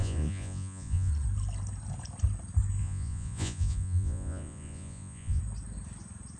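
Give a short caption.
Low, gusty rumble of wind buffeting the microphone.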